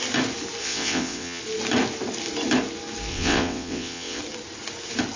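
Shredded cabbage and spices stir-frying in a steel kadhai: a steady sizzle, with a wooden spatula scraping across the pan and tossing the vegetables in regular strokes, a little more than one a second.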